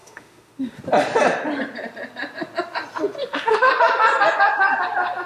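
Small theatre audience laughing, starting about a second in, growing louder, then dying away near the end.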